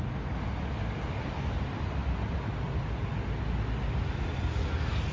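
Steady outdoor background noise: a low rumble with hiss and no distinct events, such as street traffic and wind on the microphone make.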